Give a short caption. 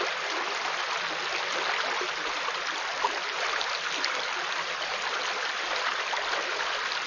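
River water flowing and lapping close by.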